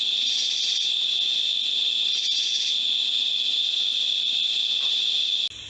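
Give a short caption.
Night insect chorus of crickets.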